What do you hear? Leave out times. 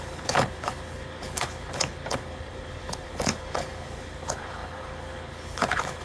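BMW floating center caps clicking and knocking as they are handled in their cardboard box.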